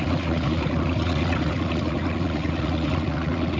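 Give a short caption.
Chrysler jet boat's inboard engine idling steadily at the dock, its jet drive churning water at the stern.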